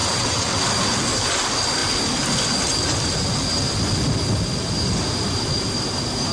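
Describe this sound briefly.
Train hauled by Shay geared steam locomotives rolling by close to the microphone: a steady rumble under a continuous high-pitched squeal of wheel flanges on the rails.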